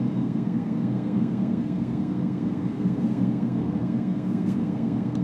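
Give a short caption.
Steady, unchanging low hum of running equipment, with a few faint steady tones above it.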